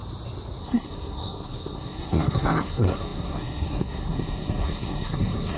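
Juliana mini pigs feeding on hanging lettuce, grunting and chewing, with a short cluster of louder grunts and crunches about two and a half seconds in.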